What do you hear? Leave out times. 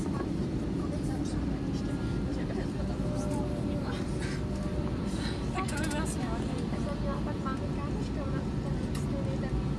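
Cabin sound of an Airbus A321neo with Pratt & Whitney geared turbofans running, heard from inside during engine start and taxi.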